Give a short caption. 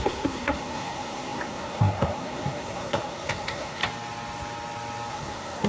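Scrap metal baler's hydraulic power pack running with a steady hum of several tones, with scattered sharp clicks and knocks.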